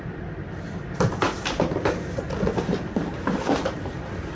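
Packaging being handled in a cardboard box: a quick run of irregular crinkles, rustles and light knocks of plastic and paper being pulled about, starting about a second in and dying down near the end.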